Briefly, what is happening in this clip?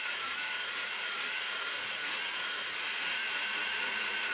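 Die grinder with a large egg-shaped burr cutting the port metal around a valve guide in a Chevy LT-1 cylinder head: a steady high whine over the hiss of cutting.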